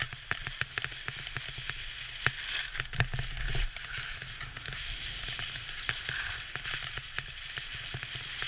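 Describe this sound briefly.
Skis or snowboard edges scraping and hissing over the snow during a downhill run, with wind rumbling on the microphone.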